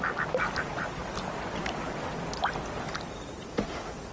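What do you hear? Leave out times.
Ducks quacking.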